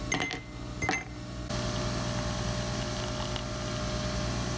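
Two sharp clicks, then a Nespresso Vertuo coffee machine starts brewing a double espresso about two seconds in, running with a steady whirring hum.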